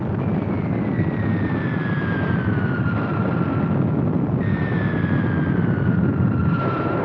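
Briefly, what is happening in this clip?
Air-raid sound: a heavy, steady rumble of aircraft and explosions.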